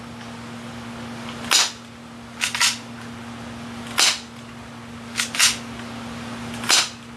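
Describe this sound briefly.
S/R Industries Series 1900 spring airsoft pistol being fired repeatedly.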